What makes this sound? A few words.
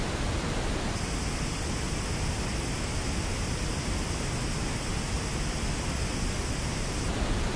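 pink noise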